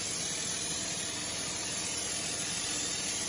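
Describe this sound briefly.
Graco RTX 5500 texture sprayer running steadily, its electric motor humming under a continuous hiss of the spray gun.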